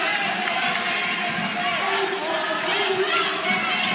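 A basketball being dribbled on a hardwood court, with the murmur of an arena crowd.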